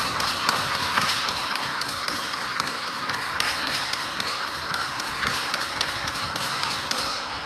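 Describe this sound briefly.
Jump rope slapping a hardwood floor and shoes landing, a steady run of light taps, jump after jump.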